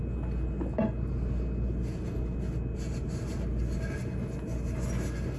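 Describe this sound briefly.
Upturned metal cooking pot lifted off a plate and set aside.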